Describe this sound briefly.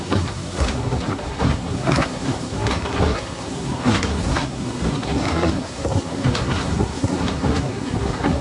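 Tour boat's engine running steadily under loud wind buffeting the microphone.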